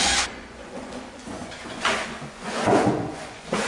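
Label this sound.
drill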